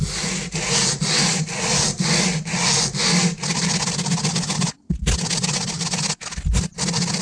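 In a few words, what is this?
sandpaper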